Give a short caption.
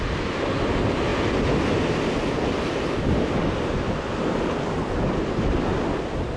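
Sea waves washing onto the shore, with wind buffeting the microphone.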